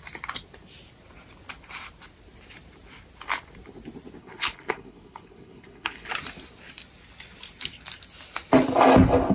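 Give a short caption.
Scattered clicks and plastic rattles of a Greenworks G24RO cordless trim router's plastic housing and wiring being handled as its brushless motor and controller assembly is pulled out of the housing.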